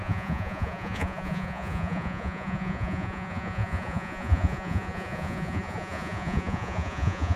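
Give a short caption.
Steady low rumble of a tugboat's diesel engine pushing a barge across the water, mixed with wind buffeting the microphone.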